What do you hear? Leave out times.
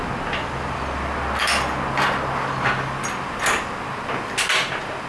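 Irregular clicks and light metal knocks of bicycle headset and stem parts being handled and fitted onto the fork's steerer tube.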